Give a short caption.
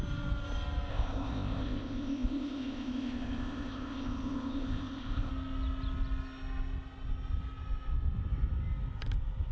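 Electric motor and propeller of a radio-controlled model aircraft flying overhead: a steady, multi-pitched whine whose pitch slowly glides as the plane passes.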